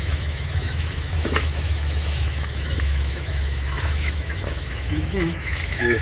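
Steady sizzle of food cooking in a metal pot over an open wood fire, with a low steady rumble underneath.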